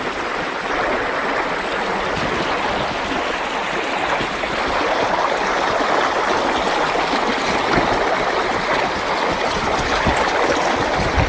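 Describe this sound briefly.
River water flowing steadily over stones.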